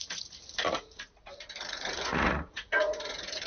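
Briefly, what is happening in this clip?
Water splashing onto a spinning bicycle's rear disc brake rotor and caliper while the rear hub's freewheel ticks.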